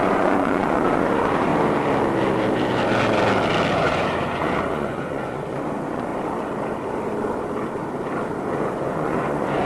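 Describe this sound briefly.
Propeller-driven fighter planes' piston engines droning.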